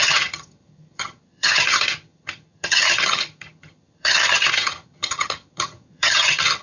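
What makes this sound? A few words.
dice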